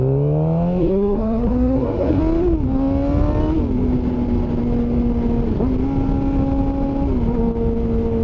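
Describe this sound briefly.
A 2015 Suzuki GSX-R600's inline-four, running through an unbaffled M4 GP slip-on exhaust, accelerates hard from low revs.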